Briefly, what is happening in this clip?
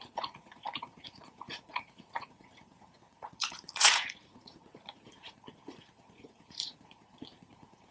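Close-miked chewing and biting of a Subway sub sandwich: many small, irregular wet clicks.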